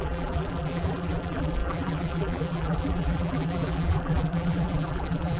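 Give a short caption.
Cabin noise of an SMRT CT251 train running in a tunnel.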